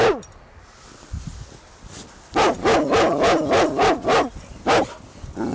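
Bernese Mountain Dog barking: two barks, a short pause, then a quick run of about seven barks at roughly three a second, and two more single barks near the end.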